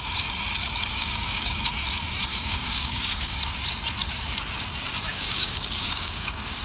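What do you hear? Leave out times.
Clockwork motor of a 1983 Tomy Doozer wind-up toy whirring as the plastic figure walks, a steady buzzing rattle.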